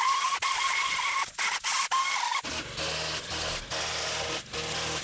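Gas chainsaw running at high revs with a steady high whine while cutting brush, briefly interrupted a few times, then settling to a lower, rougher engine note about two and a half seconds in.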